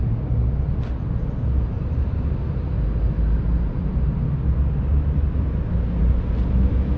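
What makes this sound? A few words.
traffic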